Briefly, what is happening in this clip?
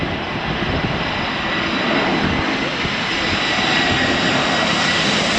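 Engines of an easyJet Airbus jet airliner on final approach, growing louder as it comes closer and passes, with a steady high whine. Underneath is the irregular low buffeting of strong wind and rain hitting an umbrella over the microphone.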